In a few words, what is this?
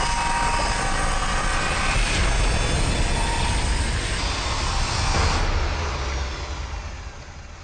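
angle grinder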